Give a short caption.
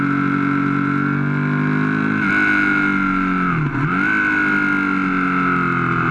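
Aprilia Falco's 998 cc 60-degree V-twin engine running under way on track, heard from a camera mounted on the bike.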